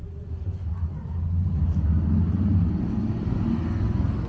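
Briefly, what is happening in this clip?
A car driving past on the street.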